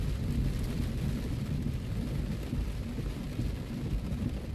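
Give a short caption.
Heavy rain falling on a car's roof and windshield, heard inside the cabin as a dense, steady, low patter.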